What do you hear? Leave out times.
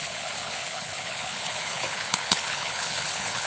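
Chicken pieces sizzling in hot oil and masala in a kadai, with a metal spatula stirring and knocking against the pan now and then.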